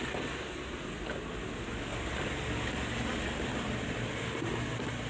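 Cardboard box being handled on a plastic stool: a few short taps and knocks over steady background noise, with a heavier thump near the end.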